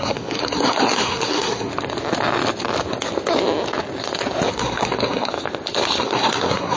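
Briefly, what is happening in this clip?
Wrapping on a soft package being crinkled and torn open by hand.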